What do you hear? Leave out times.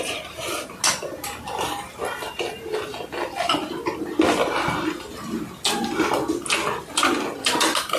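Metal spoons clinking and scraping against ceramic bowls as several people eat in a hurry.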